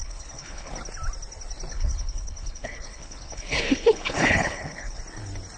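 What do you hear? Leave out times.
Small terrier gnawing a marrow bone: scattered clicks and scrapes of teeth on bone.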